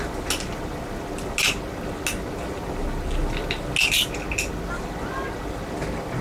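Scattered sharp clicks and clacks of small airsoft rifle parts being handled during assembly, about five in all. The loudest is a quick double click about three and a half seconds in.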